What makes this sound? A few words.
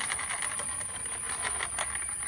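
toy truck wheels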